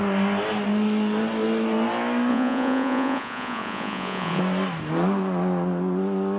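Peugeot 205 rally car's four-cylinder engine running at high revs, its pitch climbing slowly. It drops suddenly about three seconds in, dips briefly again around four and a half seconds in, and climbs back.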